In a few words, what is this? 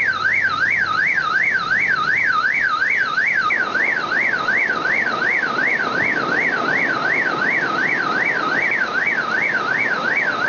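car alarm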